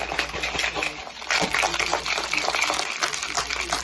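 A shaker cup of water and energy-drink powder being shaken, the liquid sloshing rapidly inside the closed cup.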